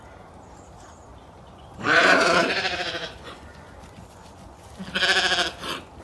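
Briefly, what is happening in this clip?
Zwartbles sheep bleating.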